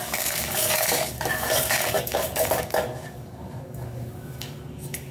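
Roasted coriander seeds, dried red chillies and cashews tipped from a steel plate into a stainless-steel mixer-grinder jar, rattling against the metal for about three seconds, then a few light clicks as the last pieces fall.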